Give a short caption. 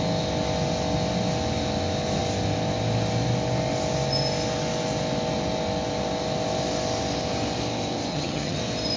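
A steady machine hum holding several even tones.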